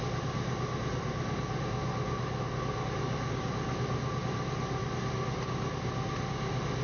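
Steady running noise heard inside the cab of a moving diesel-electric freight locomotive: the engine's low drone and the wheels on the rails, with a steady whine of several tones above it.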